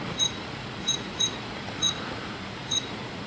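Futaba 14SG radio-control transmitter giving five short, high key beeps at uneven intervals as its jog dial is pressed and turned through a menu. Each beep confirms a button input.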